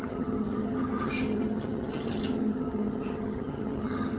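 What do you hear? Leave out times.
Steady electrical hum in a small room.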